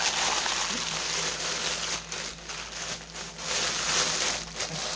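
Plastic postal mailer bag crinkling and rustling as it is handled, with a string of short crackles.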